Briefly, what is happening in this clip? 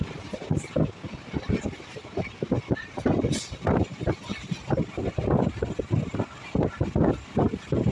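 Passenger train coach running at speed, heard from its doorway: wheels clattering rapidly and unevenly over the rail joints over a steady rush of track noise.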